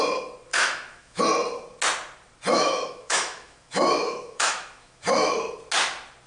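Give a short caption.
A large group of people sounding off in unison while exercising.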